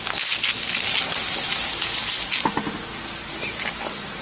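Irregular sharp clicks and taps over a faint hiss as a tiny Stuart ST oscillating steam engine is turned over by hand on steam. It is not yet running steadily.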